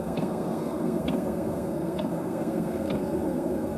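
Steady low hum of room tone with a faint, soft tick about once a second.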